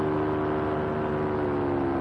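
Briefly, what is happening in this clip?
Paramotor engine and propeller running steadily in flight, heard from the pilot's seat.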